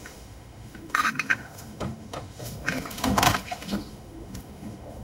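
Plastic wiring plugs and RCA connectors clicking and rattling as they are handled, in a few short bursts of clicks through the middle, the loudest a little over halfway in.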